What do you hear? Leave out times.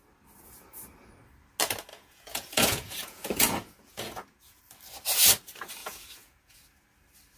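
Paper and a clear plastic quilting ruler being handled on a cutting mat: intermittent rustles, taps and clicks.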